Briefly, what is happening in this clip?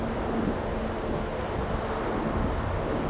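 A car driving: steady road and engine noise with a faint steady hum, and wind buffeting the microphone.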